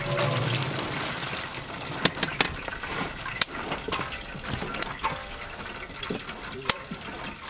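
Sliced red onions tipped off a large metal tray into a big pot of hot oil, sizzling steadily, with a few sharp clicks as the last slices are brushed off the tray.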